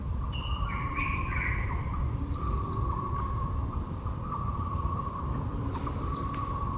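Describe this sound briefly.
Birds calling in the background: a steady run of low repeated notes.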